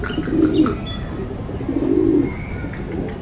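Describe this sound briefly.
Domestic pigeons cooing over and over in short low phrases.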